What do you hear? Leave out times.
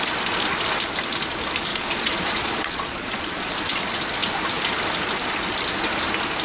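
Floodwater running: a steady, even rush of water.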